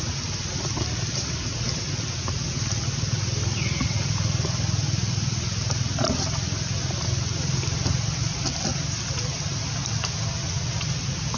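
Steady outdoor background noise, a low rumble under a high hiss, with one sharp click about six seconds in.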